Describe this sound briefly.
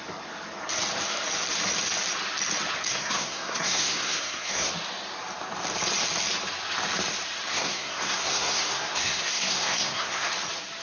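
Vacuum cleaner running with a steady motor whine, sucking up dry debris that rattles and clicks through it irregularly.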